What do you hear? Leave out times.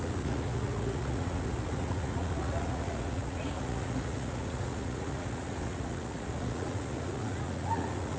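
Steady low hum of outdoor background noise, with faint distant voices.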